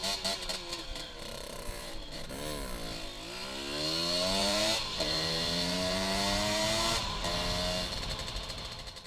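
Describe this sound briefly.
Yamaha DT 125 two-stroke single-cylinder engine heard on board while the dirt bike is ridden over rough ground, its revs rising and falling again and again as the rider opens and closes the throttle.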